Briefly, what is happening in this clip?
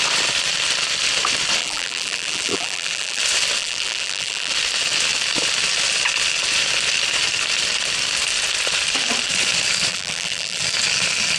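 Grated vegetable, sliced bacon and a sausage frying in a cast iron skillet: a steady sizzle with a few faint pops.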